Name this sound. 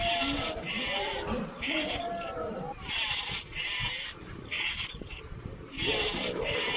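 lion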